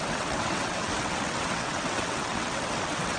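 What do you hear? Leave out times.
High alpine creek swollen with late-spring snowmelt, white water rushing over rocks in a steady roar.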